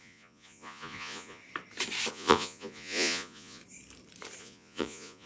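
Hands handling a hardback book and the paper in its box: paper rustling and crinkling, with a sharp knock about two and a half seconds in.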